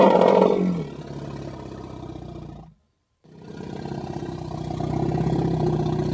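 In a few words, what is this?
sheep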